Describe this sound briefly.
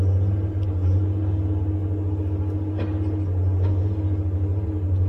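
Steady low hum of a vehicle engine idling, heard from inside the cab. A few faint ticks and scrapes come from a Benchmade Freek pocket knife working on insulated wire.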